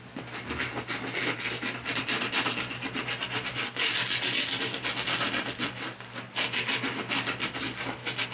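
Small bristle scrub brush scrubbing a sneaker that has been sprayed with sneaker cleaner, in rapid back-and-forth strokes of bristles rubbing on the shoe. The strokes stop just before the end.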